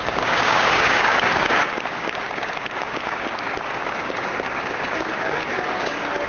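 Large audience applauding in a hall, a dense crackle of many hands clapping. It is loudest for the first two seconds, then goes on steadily at a lower level.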